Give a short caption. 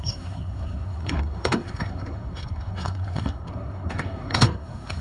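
Gear being handled inside a ute canopy: a few sharp knocks and clunks as things are moved.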